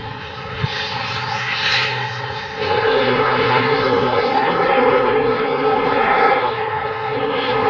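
Multi-tone horn of a WDP4D diesel locomotive sounding a long blast of about four seconds, then a second blast of about two seconds after a brief break, over the low steady hum of the passing train.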